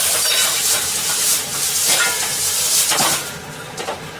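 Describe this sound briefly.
Kitchen clatter: metal pots, bowls and utensils knocking and scraping a few times.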